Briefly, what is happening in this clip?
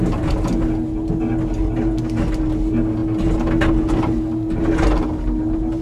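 Timber truck's hydraulic loader crane working, with a steady whine and low rumble throughout and a few knocks as logs are handled.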